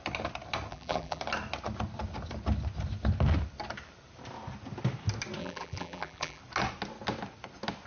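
Irregular small metallic clicks and taps of a hook-and-eye turnbuckle being hooked in and twisted by hand against a painted wooden frame, drawing the booth's wall panels together, with a duller knock about three seconds in and a sharper click near the end.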